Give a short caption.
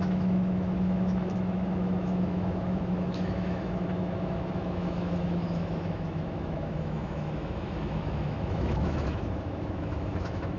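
Lorry's diesel engine and road noise heard from inside the cab while driving, a steady drone with a constant low hum.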